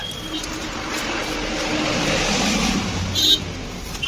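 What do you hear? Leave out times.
Road traffic noise: a steady low rumble.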